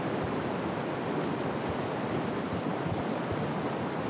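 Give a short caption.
Steady rushing of a muddy, flash-flooded mountain river churning over rocks.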